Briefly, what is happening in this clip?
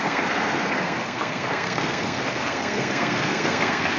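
Crowd applauding, a loud, steady clatter of many hands.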